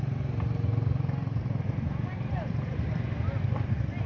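Steady low rumble of a motorbike engine running nearby.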